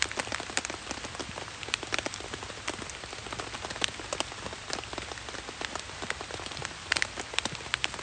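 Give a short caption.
Rain falling on a Coleman dome tent, heard from inside: many irregular sharp drop taps over a steady hiss.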